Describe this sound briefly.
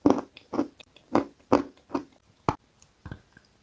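Sticks of white chalk being bitten and chewed.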